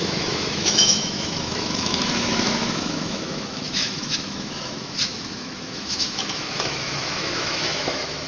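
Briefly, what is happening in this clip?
Honda Vario 125 scooter engine running steadily, with sharp clicks at irregular intervals over it.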